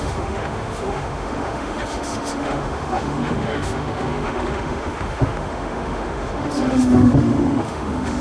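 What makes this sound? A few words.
car engine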